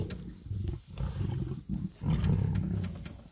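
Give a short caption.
Lions snarling and growling as they fight over a kill, in a run of rough, low bursts with short breaks between them.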